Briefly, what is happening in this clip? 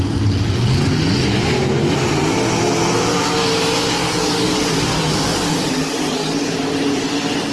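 A field of dirt modified race cars' V8 engines running around the oval, their pitch rising and falling as the cars accelerate and ease off through the laps, dipping briefly in loudness a few times.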